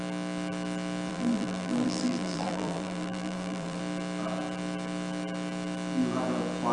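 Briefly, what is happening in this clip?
Steady electrical mains hum, with a faint, distant voice speaking now and then, off the microphone.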